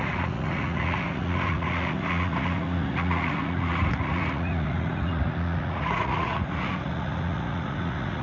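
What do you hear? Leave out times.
Heavy engine running at a steady speed, with a constant drone of several low pitches. Short, irregular scraping strokes from hand tools on the wet concrete come and go over it.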